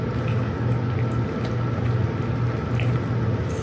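Wooden spoon stirring thick cornbread batter in a ceramic mixing bowl: soft wet squishing with a few light ticks, over a low steady hum.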